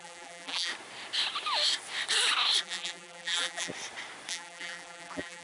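Young baby's noisy breathing in a string of short breathy bursts, with one faint, short falling coo nearly two seconds in.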